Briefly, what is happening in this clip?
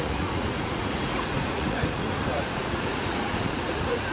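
Ocean surf breaking and washing up a sandy beach, a steady rushing wash, with wind on the microphone and a few faint children's shouts.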